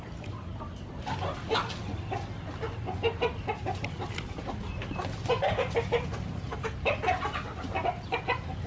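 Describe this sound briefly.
Chickens clucking and a rooster crowing in the background.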